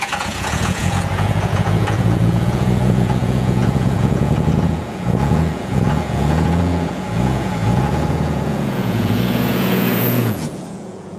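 A vehicle engine running, its low note steady at first, then shifting up and down in steps through the middle before it dies away near the end.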